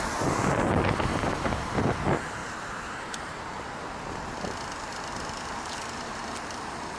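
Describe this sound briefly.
Road traffic and wind buffeting a moving camera's microphone, in uneven surges.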